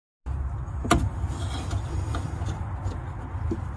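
Small metallic clicks of a very small screwdriver working a lock washer off the bottom heater (Bowden) cable on a Porsche 356 dash: one sharp click about a second in and a few fainter ones later, over a steady low hum.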